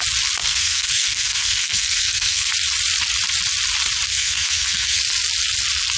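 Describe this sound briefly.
Bacon frying in a pan: a faint, steady sizzle with scattered small pops.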